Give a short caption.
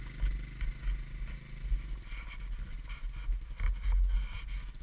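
Two-wheel-drive ATV engine running while being ridden, with wind buffeting the microphone in loud low gusts.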